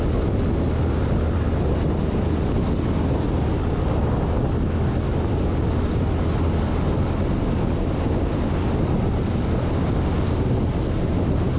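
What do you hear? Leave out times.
Steady wind rushing over the microphone on the outside of a moving MAN LE 280 B 4x4 truck. Underneath it are the low, steady hum of the truck's diesel engine and the rumble of its tyres on a gravel road.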